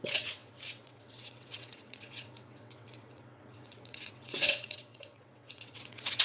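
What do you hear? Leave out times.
Metal tubes and tools clinking and knocking on a wooden workbench as they are picked up, slid apart and set down: a scattered series of sharp clicks.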